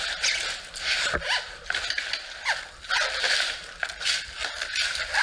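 Plastic wrap and foam packing being handled and pulled about, rustling and crinkling in irregular bursts, with a knock about a second in.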